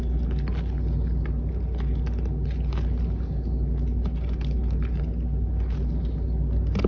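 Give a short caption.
A soapy sponge squeezed and kneaded by a gloved hand in a steel bowl of Lime Ajax suds: irregular wet squelching and crackling foam.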